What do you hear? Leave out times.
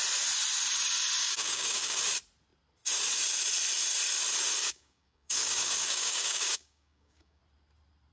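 Air hissing out of a Yokohama M/T Jeep tire through the bleed valve of a dial-gauge tire deflator: two short puffs.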